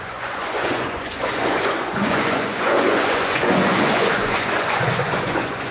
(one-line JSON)
{"title": "Audun-le-Tiche, France - Walking in water", "date": "2015-11-21 07:15:00", "description": "In an underground mine, to get into the \"Butte\" mine, we are forced to walk in a 1m30 deep water. It could get hard for material...", "latitude": "49.45", "longitude": "5.94", "altitude": "402", "timezone": "Europe/Paris"}